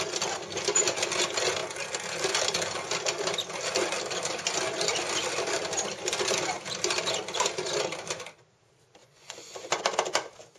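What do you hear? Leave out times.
Antique hand-cranked coffee grinder grinding coffee beans: steady crunching and rattling of the burrs as the crank turns.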